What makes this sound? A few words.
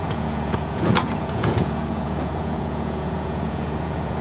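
excavator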